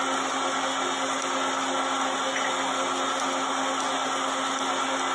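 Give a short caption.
Metal lathe running under power while a single-point tool cuts an 18-threads-per-inch thread in a steel stud: a steady motor-and-gear whir with a few faint ticks. The steel, which the machinist finds was not annealed properly, is leaving a rough, torn thread.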